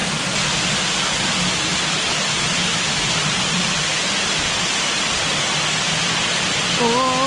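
Waterfall rushing, a loud, steady wash of water noise. Near the end a short pitched vocal sound rises briefly above it.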